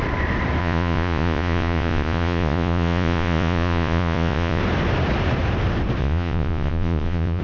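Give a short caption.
Go-kart engine running hard as the kart laps the track, heard from on board.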